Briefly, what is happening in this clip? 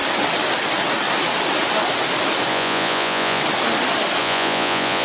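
Steady, even rushing noise with no distinct events, of the kind made by running water.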